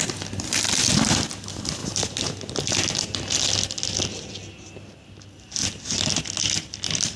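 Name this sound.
plastic bag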